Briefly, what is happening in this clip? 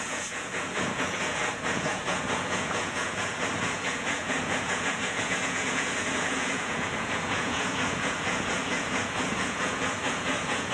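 Cab noise of a K-36 narrow-gauge steam locomotive working a heavy train upgrade: a steady hiss of steam over fast, even exhaust beats.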